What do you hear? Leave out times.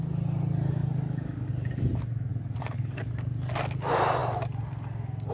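A steady low motor hum.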